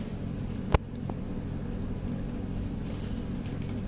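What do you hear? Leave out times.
Bangles clinking lightly now and then on the wrist of hands pleating momo dough, a few scattered sharp clicks over a steady low hum.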